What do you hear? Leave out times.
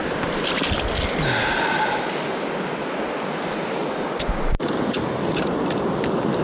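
Steady rush of river water.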